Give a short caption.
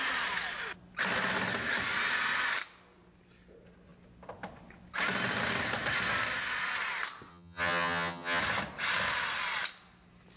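Porter-Cable cordless drill/driver backing screws out of a multi-point lock's drive rail.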